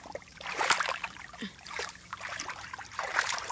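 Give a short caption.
Shallow rice-paddy water splashing and sloshing in irregular short bursts as it is stirred by hand or foot.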